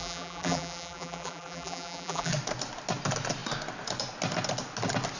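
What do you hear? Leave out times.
Typing on a computer keyboard: a quick, irregular run of key clicks as commands are entered, with a few harder single strokes among them.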